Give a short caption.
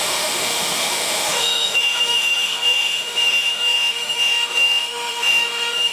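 CNC router spindle whining steadily as a quarter-inch end mill pockets an eighth of an inch into a wooden lid.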